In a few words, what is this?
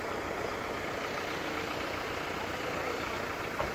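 background noise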